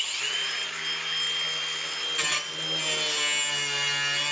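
Ryobi cordless drill running steadily, driving out a fastener on a car's front bumper. The motor whine climbs briefly as it spins up, then holds an even pitch.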